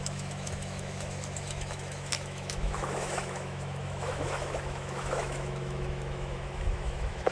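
Shallow river water running over stones, a steady low rumble with a light hiss, broken by scattered small clicks and knocks; the sharpest knock comes near the end.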